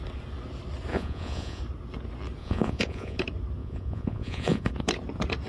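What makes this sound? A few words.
toy train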